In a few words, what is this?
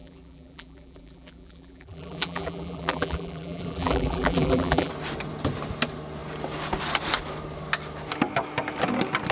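plastic bottle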